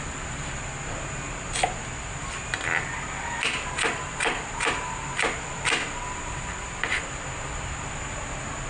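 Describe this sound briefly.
Kitchen knife chopping an onion on a plastic cutting board.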